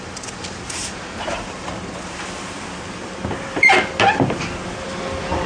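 A quick cluster of sharp knocks and clatter about four seconds in, over a faint steady background hum.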